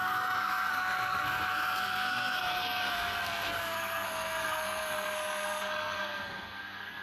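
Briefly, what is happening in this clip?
Sound decoder of a Minitrix N-scale SNCF BB 9200 electric locomotive playing its traction-motor whine over a steady hiss of running noise.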